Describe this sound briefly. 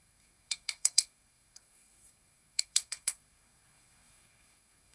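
Sharp clicks and taps from a metal pick and a plastic eyeshadow compact as pressed eyeshadow is broken up over a glass dish: scattered single clicks.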